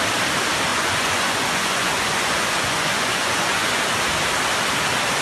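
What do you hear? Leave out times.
Shallow, rocky river rushing over stones and small rapids, a steady, unbroken rush of water.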